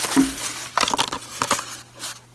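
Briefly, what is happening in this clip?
Carded Hot Wheels cars being handled and sorted: cardboard backing cards and plastic blister packs rustling and clacking against each other.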